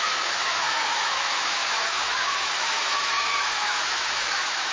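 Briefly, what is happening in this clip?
Steady hiss of electric bumper cars running in an indoor ride hall, their poles sliding along the metal ceiling, with faint distant voices.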